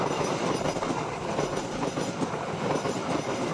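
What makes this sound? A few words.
train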